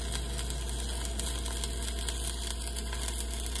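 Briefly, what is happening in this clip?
Stick-welding arc crackling steadily as a 3/32-inch 7018 rod burns on a pipe flange, over a steady low engine drone.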